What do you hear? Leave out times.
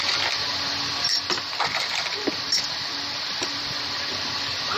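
Cola poured from a glass bottle into a drinking glass, with several sharp clinks of glass on glass.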